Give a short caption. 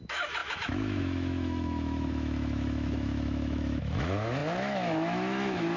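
A Can-Am Maverick X3 Turbo side-by-side's turbocharged three-cylinder engine, running through a Yoshimura exhaust with the stock catalytic converter still fitted, being driven hard.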